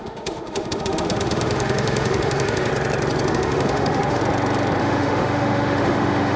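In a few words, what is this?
lawn mower engine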